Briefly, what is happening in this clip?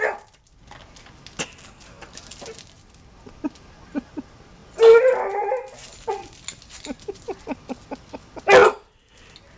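Basset hound barking at a hen that is going after her food: several loud barks spread out, with shorter, quieter yips between them.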